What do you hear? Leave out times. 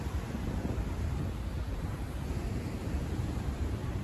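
Steady rush of a large waterfall in full flow, with wind buffeting the microphone.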